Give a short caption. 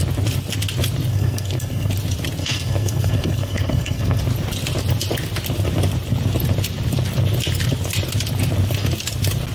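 Burning wood logs crackling: a steady low rumble of the flames with a constant scatter of small pops, and a few louder sharp snaps spread through.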